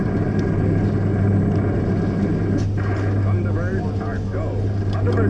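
R.G. Mitchell Thunderbirds 2 coin-operated kiddie ride running: a steady low hum from its motor, with faint voices over it.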